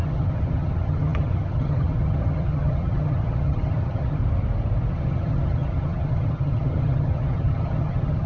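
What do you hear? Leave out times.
Steady low rumble of a moving passenger train, heard from inside its dome car, while a freight train passes on the adjacent track.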